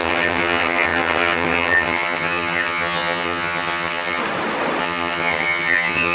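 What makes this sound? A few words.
stream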